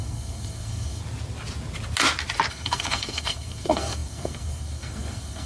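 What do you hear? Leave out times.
Cardboard lamp box being handled and opened.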